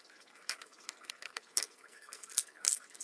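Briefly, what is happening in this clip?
Irregular small clicks, taps and knocks from handling flat-pack cabinet parts: panels, wooden dowels, screws and other hardware being picked up, set down and fitted.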